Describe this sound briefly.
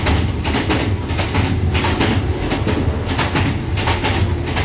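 Passenger train running along the line, heard from inside the carriage vestibule: a steady low rumble with frequent sharp rattling clicks.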